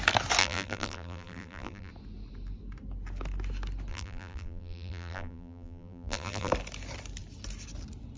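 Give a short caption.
Tissue paper and a paper gift bag rustling and crinkling as the bag is unpacked by hand, in bursts.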